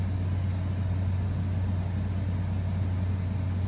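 A steady low hum under a faint, even hiss.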